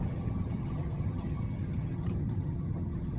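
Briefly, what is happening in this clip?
Engine of a 1969 Ford F-250, a rebuilt 360 V8, running steadily.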